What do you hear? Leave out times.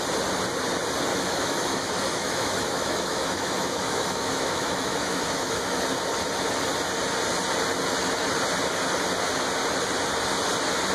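Steady, loud rushing noise of an industrial fire venting from the top of a distillation column at a sugarcane ethanol mill, with a faint steady hum underneath.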